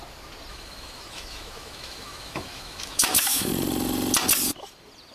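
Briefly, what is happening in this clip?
Pneumatic nail gun at work fixing bamboo slats, over a steady low hum.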